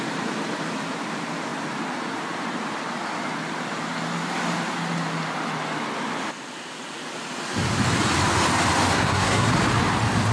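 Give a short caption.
Car traffic heard from inside a car.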